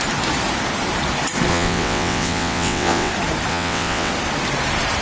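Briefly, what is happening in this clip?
Heavy rain mixed with hail pelting a tiled balcony: a steady dense hiss broken by scattered sharp ticks of hailstones striking.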